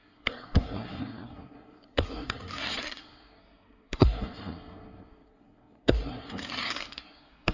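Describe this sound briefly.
Gemstone Fireworks 'What The? 25' 25-shot barrage cake firing.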